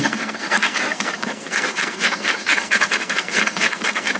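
Ballpoint pen scratching across the drawing surface in quick, short, uneven strokes, several a second, as lines are hatched in. Right at the start a short falling voice sound fades out.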